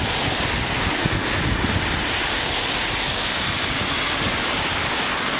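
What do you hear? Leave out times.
Cars and a van passing close on the road, engine and tyre noise mixed with wind rushing over the microphone of a moving bicycle.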